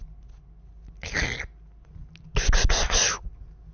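Breath noise close to the microphone: a short hissing breath about a second in, then a louder, longer burst of breath that hits the microphone.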